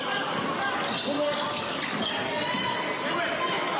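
A basketball bouncing on a hardwood court during live play, with sneakers squeaking and arena crowd noise around it.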